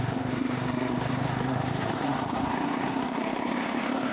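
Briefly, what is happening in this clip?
An engine running steadily, its pitch rising and falling a few times.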